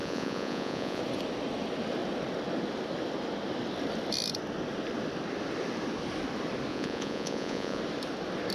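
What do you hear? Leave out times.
Steady rush of a fast, shallow river running over rocks.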